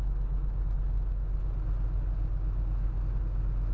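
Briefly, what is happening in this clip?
Cab noise of a diesel pickup truck cruising at highway speed: a steady, loud low drone of engine, tyres and road.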